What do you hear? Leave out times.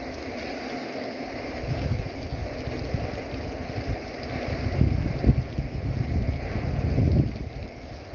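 Heavy hurricane rain pouring down steadily, with irregular louder low rumbles coming and going.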